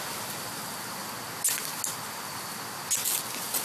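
Gerber flint-and-steel fire starter scraped along its rod in two quick strikes about a second and a half apart, each a brief pair of rasps. The first strike fails; the second throws sparks that light wax-soaked jute tinder.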